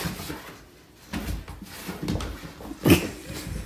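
A freshly bathed dog rolling on its back and rubbing its body hard against a rug: scuffling and rustling with soft knocks, and one short, low, falling grunt-like sound about three seconds in.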